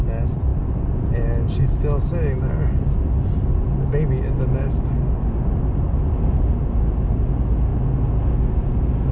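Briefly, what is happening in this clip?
Steady road and engine rumble of a vehicle driving at road speed, heard from inside the cabin.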